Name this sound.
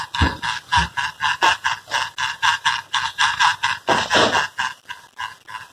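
toy motor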